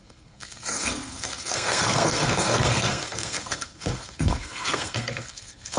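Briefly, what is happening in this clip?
Rustling and light knocks of artificial floral picks and packaging being handled.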